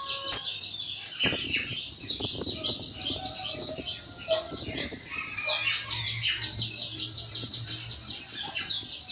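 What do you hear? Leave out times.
Small birds singing continuously in quick runs of high, descending chirps, with a few sharp clicks.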